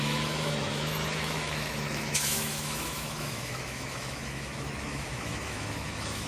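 City bus engines running with a steady low drone, the pitch rising briefly at the start as a bus pulls away. A short hiss about two and a half seconds in.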